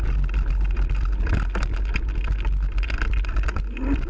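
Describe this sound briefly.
Steady low wind rumble buffeting a mountain biker's action camera on a fast singletrack descent, mixed with frequent clicks and rattles from the bike over rough ground.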